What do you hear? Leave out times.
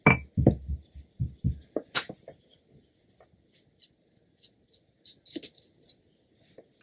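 Ink brush dabbing and stroking on paper in short, soft scratchy ticks.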